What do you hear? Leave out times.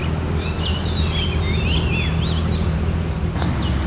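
Outdoor ambience of birds calling: short repeated chirps, later a few falling whistled calls, over a low background noise.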